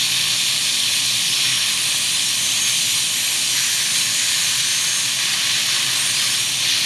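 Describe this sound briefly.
High-speed dental air-turbine drill cutting out amalgam (mercury) fillings, a high whine that wavers in pitch as the bur bites, over the steady hiss of the high-volume suction and water spray.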